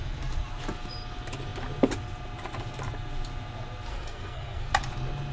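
Daewoo flat-screen CRT television powered on: a steady low hum with scattered sharp crackles from the picture tube's high voltage, joined by a steady hiss near the end. This is the sound of the raster coming up and staying on, the set no longer tripping off.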